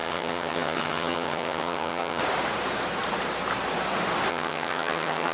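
Steady outdoor rushing noise with no distinct events, swelling louder for the last couple of seconds.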